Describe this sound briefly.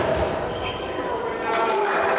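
Futsal ball being struck and bouncing on a hard indoor court, sharp knocks echoing in a large sports hall, with players shouting during play.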